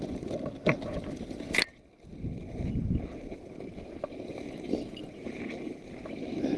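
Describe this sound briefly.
Footsteps pushing through dry brush and tall dead grass, stems and twigs rustling and scraping against clothing and the shotgun.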